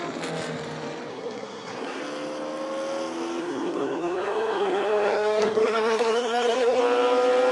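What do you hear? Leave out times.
Judd GV10 3.5-litre naturally aspirated V10 of a Lola T92/10 Group C car accelerating hard through the gears: its pitch climbs in long pulls and drops sharply at each upshift. After a brief lull it revs up and down again with quick throttle changes.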